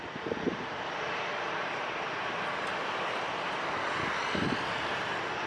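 Boeing 777 on final approach with its gear down: a steady, distant jet engine noise. Wind buffets the microphone in short low gusts near the start and again about four seconds in.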